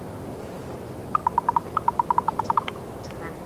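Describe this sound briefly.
Common ravens giving territorial calls.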